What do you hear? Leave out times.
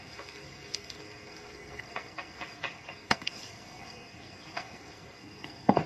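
Metal ladle clinking and scraping against the inside of a large metal cooking pot as the meat in it is stirred and turned.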